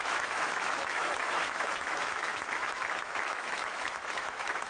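A large crowd applauding, dense steady clapping that eases slightly near the end.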